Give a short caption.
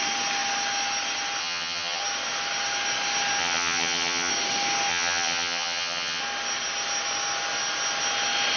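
Tineco cordless wet-dry floor washer running as it is pushed over a hard floor.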